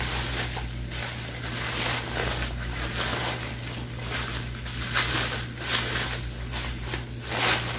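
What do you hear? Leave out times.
Plastic bubble wrap crinkling and rustling as a wrapped item is unwound and handled by hand, in irregular crackly spurts over a steady low hum.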